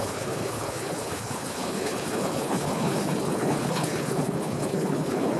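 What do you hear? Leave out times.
Harz narrow-gauge steam train behind 2-10-2 tank locomotive 99 236 running steadily along the line, a continuous rumble of the train with wheels clicking over the rail joints.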